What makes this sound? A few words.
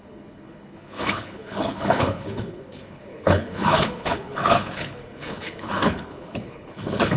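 drill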